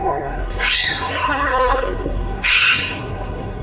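Alexandrine parakeet calling: one long, drawn-out call starting about a second in, falling slightly in pitch, then a short harsh squawk near three seconds.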